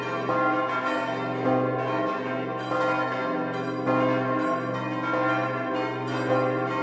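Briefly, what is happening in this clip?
Several church bells ringing together in a full peal. Their strikes overlap in a continuous, uneven rhythm, and the tones ring on between strokes.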